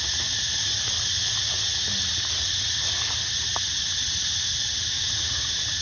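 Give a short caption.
Steady chorus of insects in forest: a continuous high buzzing drone in several layered pitches that never lets up, over a low hum.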